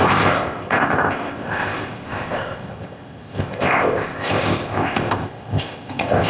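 Foosball table in play: an irregular run of sharp clacks and knocks from the ball being struck and the steel rods being shoved and spun, the loudest near the start.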